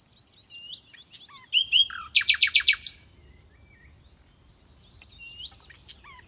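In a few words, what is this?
songbird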